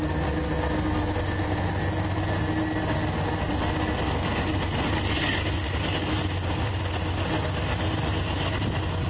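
Diesel locomotives of a Union Pacific freight train running as they pass close by, a steady heavy rumble of engines and rolling train.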